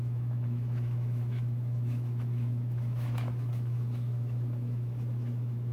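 A steady low electrical hum, with faint scattered ticks and taps as a puppy moves about on a plastic floor mat in its pen.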